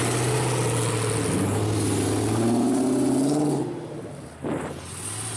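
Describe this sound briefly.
V8 muscle car engines revving and accelerating away one after another.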